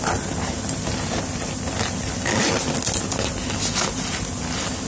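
Metal zipper on a leather backpack's side pocket being pulled, one longer zip about two seconds in, among light clicks and rustles of the bag being handled.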